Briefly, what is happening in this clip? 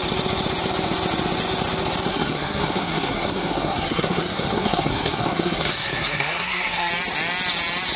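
Homemade engine-driven circular saw bench ripping a teak log lengthwise.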